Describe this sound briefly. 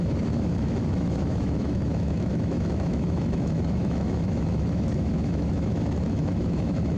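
Steady drone of an Airbus A321's jet engines, heard inside the cabin during the climb after takeoff, holding the same pitch and level throughout.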